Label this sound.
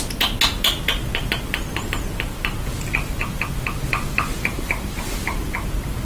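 clicks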